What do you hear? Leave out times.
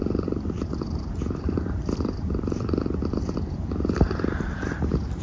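Domestic cat purring, a steady, fast-fluttering rumble that goes on without a break.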